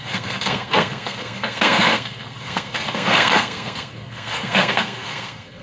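Clear plastic packing wrap crinkling in about five separate rustles, each a second or so apart, as it is pulled off a new stove and bunched up.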